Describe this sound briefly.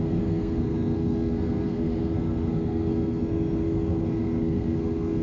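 Cabin noise of a Boeing 737-800 in its climb after takeoff: its CFM56-7B turbofan engines and the airflow make a steady drone with several low, steady hums.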